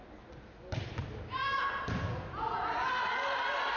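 A volleyball struck on the serve with a sharp smack about a second in, a second hit soon after, then players and spectators shouting and cheering loudly through the rally.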